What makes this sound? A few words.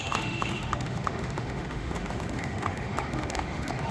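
applause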